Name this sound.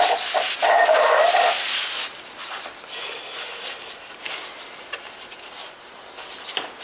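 towel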